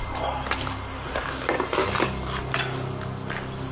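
A handful of sharp clinks and knocks from loose debris, broken glass and rubble, shifting and knocking underfoot on a littered floor. The loudest come near the middle.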